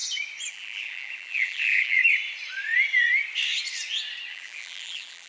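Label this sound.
birds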